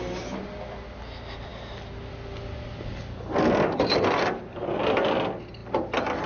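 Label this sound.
tow rigging hardware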